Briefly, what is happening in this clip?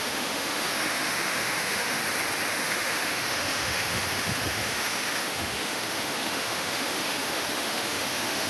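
Small mountain stream cascading over rocks: a steady rush of water.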